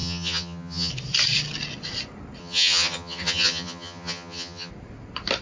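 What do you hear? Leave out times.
Paper and cardboard packaging being handled: a folded paper insert and a cardboard tray rustling and scraping in several short bursts.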